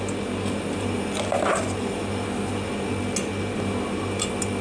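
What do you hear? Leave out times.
A spoon clicking and tapping against jars as ginger-garlic paste is spooned into a glass jar. The clicks are faint and scattered.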